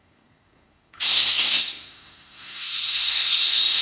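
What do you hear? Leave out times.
Nitrox gas hissing out of a scuba cylinder valve as it is opened.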